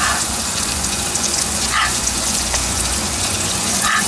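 Battered chicken wings frying in a small deep fryer, a steady sizzle of hot oil, broken three times by short sharp sounds about two seconds apart, the last two the loudest.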